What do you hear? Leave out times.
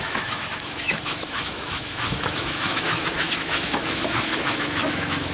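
Yellow foam sponge pad rubbed quickly back and forth over a car door's painted panel, working scratch-remover compound into a scratch.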